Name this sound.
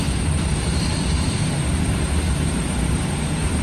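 scratchboard scratching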